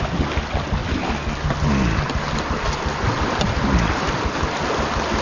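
Fast, shallow creek water rushing around a canoe as it is paddled downstream, with wind buffeting the microphone and a few light knocks.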